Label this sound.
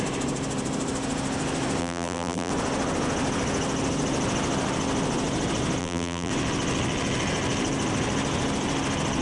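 powerboat engine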